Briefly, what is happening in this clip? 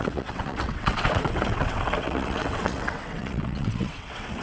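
Mountain bike descending rocky dirt singletrack: tyres rumbling over stones and leaves, with the bike rattling over the bumps and wind buffeting the microphone.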